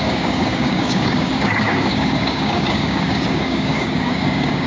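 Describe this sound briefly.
Heavy earthmoving machinery at work: diesel engines of crawler bulldozers, excavators and dump trucks running steadily together, with scattered metal clanks and knocks throughout.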